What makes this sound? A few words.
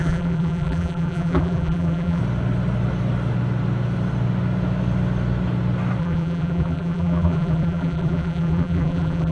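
microwave oven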